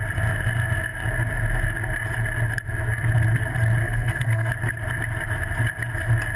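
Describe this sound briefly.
Off-road buggy engine running loudly and fairly evenly at speed, heard up close from a camera mounted on the buggy's frame beside the engine.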